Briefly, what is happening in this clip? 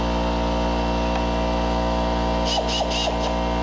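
G0704 benchtop milling machine's spindle starting abruptly and running at a steady speed, with a 3/16 inch end mill in the spindle.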